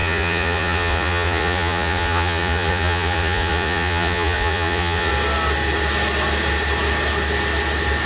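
Fire engine's pump running steadily as foam is sprayed from hose lines, a continuous engine drone with a steady hiss over it.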